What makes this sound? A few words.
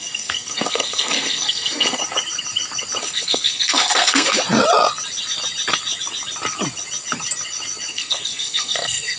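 insects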